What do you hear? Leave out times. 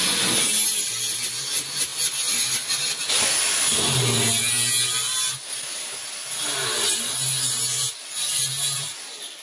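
Angle grinder cutting into a metal bicycle frame.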